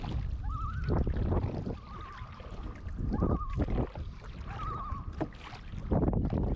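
Common loon giving its wavering tremolo call, a short quavering tone repeated several times. Under it are a steady low rumble and a few knocks.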